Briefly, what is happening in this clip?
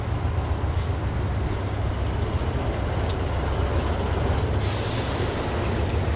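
GEA-class GE diesel-electric locomotive arriving with its train, the engine running low and steady and growing louder as it nears, with scattered sharp clicks.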